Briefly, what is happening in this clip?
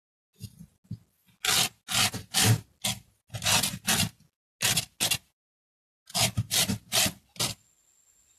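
Hands working the substrate layer in a glass aquarium.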